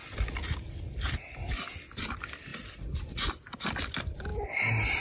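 Hands working a plastic Irritrol 2400 sprinkler valve loose: scattered clicks, knocks and scrapes of plastic parts at uneven intervals.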